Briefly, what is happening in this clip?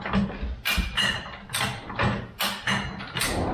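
Tire and steel wheel creaking and knocking as men step and bounce on the sidewall to push the bead off a beadlock wheel.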